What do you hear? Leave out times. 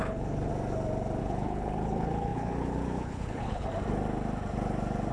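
Go-kart engine running hard, heard from the driver's seat.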